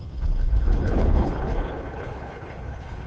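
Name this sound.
rumble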